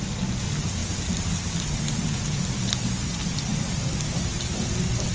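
Moringa-leaf fritters sizzling steadily in hot oil in a small pan, with scattered sharp pops, over a low steady drone.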